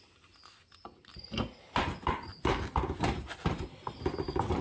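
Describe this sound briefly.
Irregular knocks and clunks of Husqvarna 266 chainsaw crankcase halves and hand tools being handled on a workbench.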